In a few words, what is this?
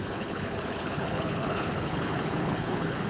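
traffic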